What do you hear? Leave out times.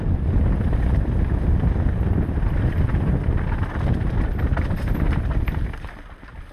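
Wind buffeting an action camera's microphone on a mountain bike descending a dirt trail at speed, with rumble and small knocks from the tyres and bike over the ground.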